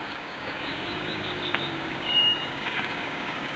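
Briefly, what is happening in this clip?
Steady outdoor background noise with a few faint high bird chirps and scattered light clicks.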